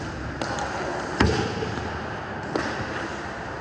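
Ice hockey play: a sharp crack of stick and puck about one and a half seconds in, the loudest sound, and a smaller knock near three seconds, over steady rink noise with skate scrapes.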